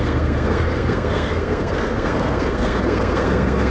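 Motorcycle engine running steadily as the bike is ridden off-road: an even low drone with no sharp changes.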